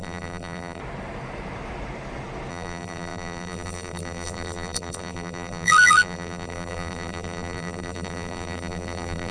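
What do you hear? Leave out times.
Steady low rumble of a semi truck's engine and road noise heard inside the cab at highway speed.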